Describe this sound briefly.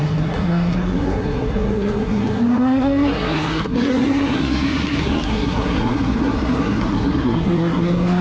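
Inline-four sport motorcycle engine pulling hard through the gears.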